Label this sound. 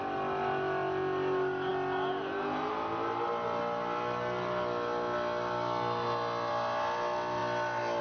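car engine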